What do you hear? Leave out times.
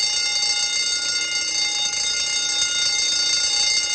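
Simplex 4080 10-inch fire alarm bell, rated 24 to 28 volts DC, ringing continuously at a steady loud level with a healthy, clean ring.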